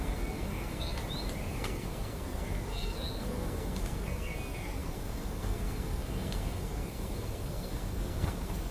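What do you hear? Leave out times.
Dawn chorus of garden birds: several songbirds singing over one another.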